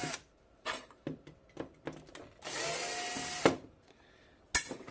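Cordless drill-driver backing out screws from a circuit board, running in two short bursts with a steady whine, one ending just after the start and another of about a second in the middle. Small clicks and knocks sound between the bursts.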